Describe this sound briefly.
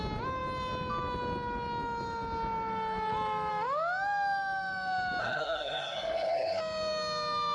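A fire engine's mechanical siren, wound up again and again. Each time it rises quickly.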